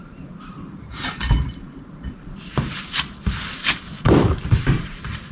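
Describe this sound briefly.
Kitchen handling sounds: sharp knocks and thunks of a knife, wooden cutting board and dishes on a stone counter, with a few short stretches of sponge wiping.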